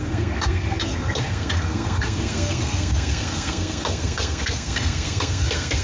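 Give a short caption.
Metal spatula clanking and scraping against a wok during stir-frying, with the hiss of frying food underneath.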